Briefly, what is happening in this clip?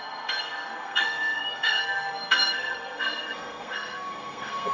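NJ Transit River Line Stadler diesel light-rail train pulling into the platform.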